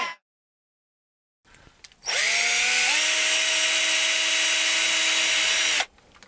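Cordless drill spinning up about two seconds in, running at a steady speed for nearly four seconds, then stopping. Before it, a short sound falling in pitch cuts off into a second or so of dead silence.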